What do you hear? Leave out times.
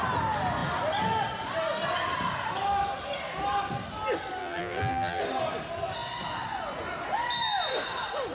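Basketball game on a hardwood gym floor: many short sneaker squeaks, the ball dribbling, and voices from the crowd and players throughout.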